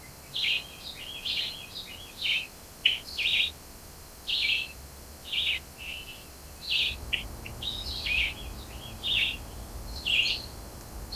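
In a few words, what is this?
bird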